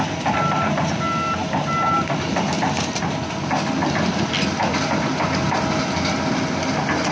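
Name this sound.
reversing alarm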